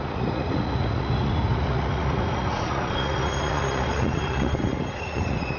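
Four-car KiHa 110 series diesel railcar train rolling slowly past at close range as it arrives and slows, with a steady rumble and low engine hum. Thin high squeals from the wheels join in about halfway, and a few knocks sound near the end.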